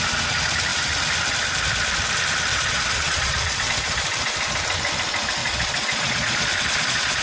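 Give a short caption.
Toyota 4A-GE 1.6-litre twin-cam 16-valve four-cylinder engine idling steadily, with a fast, even ticking over the low running note.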